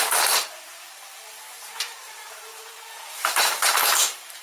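Wooden handloom rattling and clattering in two short bursts as the woven cotton cloth is pulled and handled at it, with a single knock about two seconds in.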